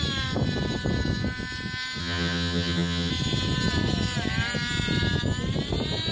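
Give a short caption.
TSA Infusion 600N Pro nitro RC helicopter in flight: its two-stroke glow engine and rotors make a steady high-pitched whine over a low rumble.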